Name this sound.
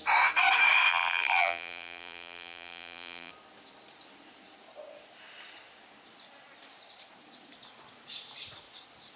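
rooster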